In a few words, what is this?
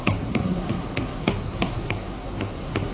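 stylus tapping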